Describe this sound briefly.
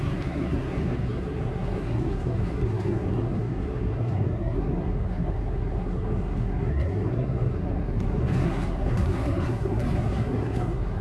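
Inside a moving SF Muni city bus: a steady drive and road rumble with a constant whine. Now and then the body knocks or rattles.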